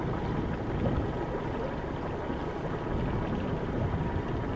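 Steady low rumble and wash of a slow-moving motorboat, the camera boat, running evenly with no sudden sounds.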